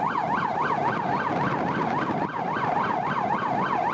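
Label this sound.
siren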